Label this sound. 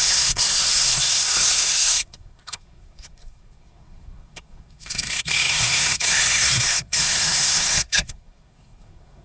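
hacksaw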